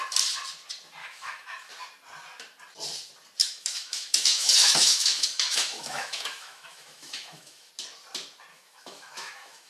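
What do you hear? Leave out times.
Dogs playing and scuffling on a dog bed: dog vocal sounds mixed with rustling of bedding and cloth.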